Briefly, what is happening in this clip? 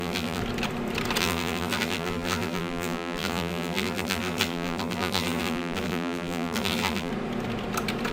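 Typing on a computer keyboard: a quick, irregular run of soft keystrokes as code is entered, over a steady low hum.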